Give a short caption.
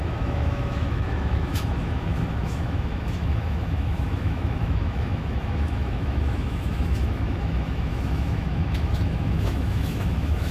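Inside the passenger cabin of an ETR 104 electric regional train running at speed: a steady low rumble, with a few faint clicks.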